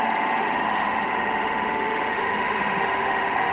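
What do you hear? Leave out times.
Thermomix TM6 running at speed 4 while heating butter and chopped garlic toward 50 °C: a steady motor whine with a few held tones.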